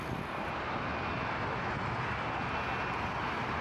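Jet airliner engines running: a steady rush of noise with a faint high whine over it.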